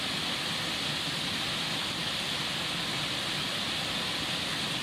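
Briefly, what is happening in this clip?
Mountain stream rushing over boulders in white-water rapids: a steady, unbroken rush of water with a strong hiss.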